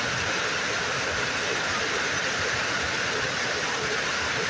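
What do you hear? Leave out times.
Small waterfall pouring over a rock ledge into a pool: a steady, unbroken rush of falling water.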